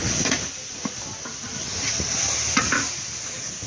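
Metal spatula stirring and scraping a paste frying in oil in a large wok: a steady high sizzle, with a scrape of the blade against the pan every second or so.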